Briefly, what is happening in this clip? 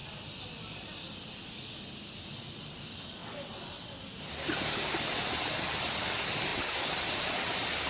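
Outdoor nature ambience.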